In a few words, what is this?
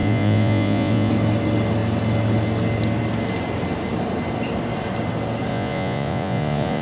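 machine hum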